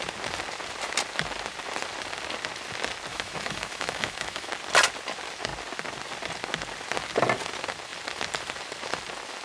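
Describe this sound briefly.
Steady rain falling.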